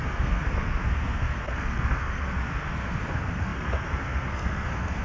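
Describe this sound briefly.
Steady outdoor background noise picked up by the camera's microphone: a continuous hiss over an uneven low rumble.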